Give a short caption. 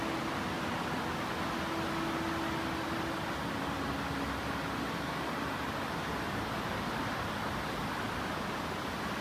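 Large waterfall, the Chaudière Falls, rushing in heavy flow.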